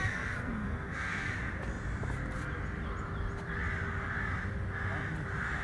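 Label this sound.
crow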